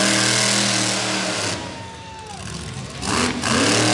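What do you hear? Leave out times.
Monster truck engines revving hard, the pitch climbing and falling with the throttle, with several abrupt breaks between clips.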